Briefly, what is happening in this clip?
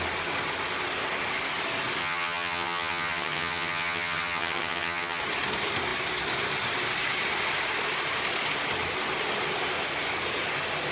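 3.5-inch gauge live steam locomotive, LBSC's Heilan Lassie design, running under steam.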